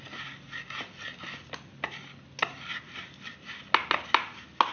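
Pestle pounding and crushing peanuts in a shallow cobek mortar, grinding the peanut sauce for rujak: scattered sharp knocks, then a quick run of about four louder ones near the end.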